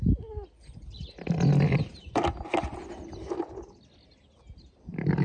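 Zwartbles sheep bleating three times, a few seconds apart, with a couple of sharp clicks in between.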